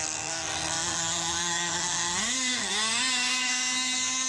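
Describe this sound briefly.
Irvine 15 "special" 2.5 cc two-stroke glow engine of an F2A control-line speed model, turning a single-blade carbon-fibre propeller, running at high revs on the ground as a loud high-pitched whine.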